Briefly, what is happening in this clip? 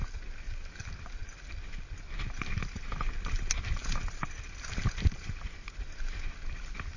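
Mountain bike descending a rocky trail, heard from a camera strapped to the rider's chest: a continuous low rumble of tyres over stones, with frequent knocks and rattles as the bike hits rocks.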